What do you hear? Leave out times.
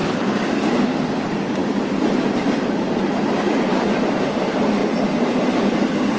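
A long BNSF freight train's cars rolling past at speed, giving a steady wheel-and-rail noise.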